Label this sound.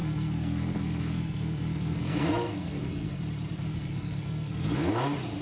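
motorcycle engine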